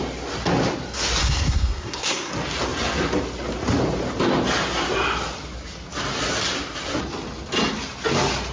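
Irregular sharp knocks and clunks as a split air conditioner's plastic indoor unit is handled and hooked onto its wall mounting plate.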